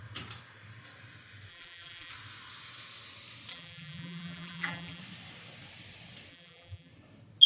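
Hands working wires in a wall electrical box at a thermostat: a faint rustling scrape for several seconds with a few sharp clicks, then one short high squeak near the end, the loudest sound.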